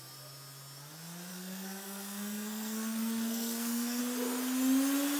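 Small 385 brushed DC motor, a strip of tape on its shaft, spinning up on a PWM speed controller: its whine rises steadily in pitch and grows louder as the speed knob is turned up.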